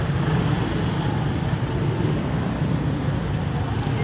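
Steady street din of motor scooters running through a crowded market lane, with a continuous low engine hum and no single sound standing out.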